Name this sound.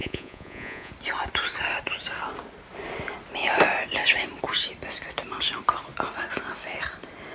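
airliner cabin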